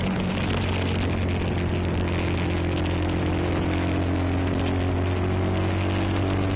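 Bobber motorcycle's engine running steadily while the bike cruises along at an even speed.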